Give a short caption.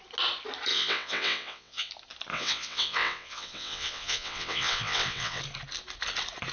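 Pizza cutter wheel crunching and scraping through a toasted baguette sandwich on a wooden cutting board, with a few sharp knocks of the blade against the board.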